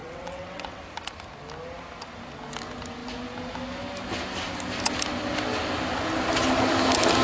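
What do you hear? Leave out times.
EP09 electric locomotive hauling a passenger train, approaching and growing steadily louder. A humming tone shifts in pitch as it comes, with a few light clicks.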